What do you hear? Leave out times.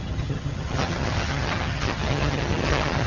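Rough swell splashing and churning against a sailboat's stern, with heavy wind rumble on the microphone.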